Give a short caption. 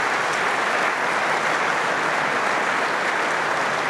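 Large audience applauding in a big hall.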